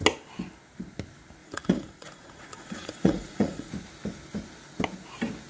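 Kitchen knife chopping cherry tomatoes directly on a hard countertop, with no cutting board: a quick, irregular run of short, sharp taps of the blade on the counter, about three a second.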